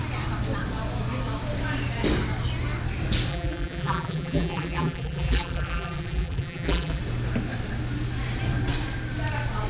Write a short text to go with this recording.
Outside the market, Bird call, Small village, traffic sound, Chicken cry, Binaural recordings, Sony PCM D100+ Soundman OKM II